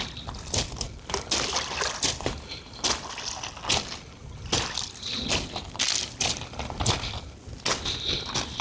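Footsteps of a person walking at a steady pace, a little more than one step a second.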